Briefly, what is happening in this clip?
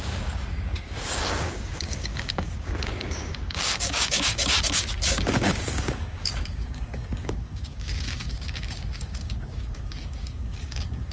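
Rustling and rubbing of a puffy winter jacket and a glove being handled.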